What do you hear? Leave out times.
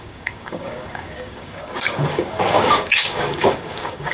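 Lips and mouth close to the microphone while dark lipstick is put on: a handful of short wet smacks and clicks.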